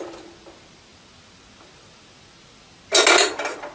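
Paraffin wax chunks dropping from a plastic bowl into a small saucepan of oil: a brief clatter with a short ring from the pan. About three seconds in comes a louder clatter of several metal knocks and clinks as the small saucepan is set into a larger stainless steel pot of water, a water bath for melting the wax.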